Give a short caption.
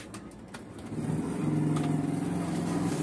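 Sharp snaps, clicks and scrapes of plastic packing tape and cardboard being cut and pried open with a small pointed tool.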